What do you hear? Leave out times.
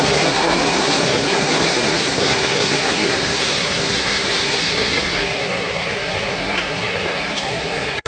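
A fire hose spraying water onto a burning car over the steady drone of a running fire engine, with men's voices talking at times.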